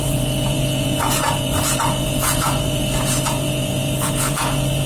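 Kitchen knife dicing raw lamb on a plastic cutting board: irregular taps of the blade striking the board a few times a second, the two loudest near the end.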